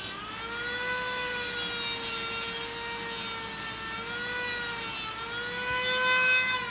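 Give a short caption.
Handheld rotary tool with a cutoff wheel running at high speed and grinding into the edge of a diecast metal truck cab: a steady high whine with several stretches of hissing grinding noise, the pitch sagging briefly as the wheel bites.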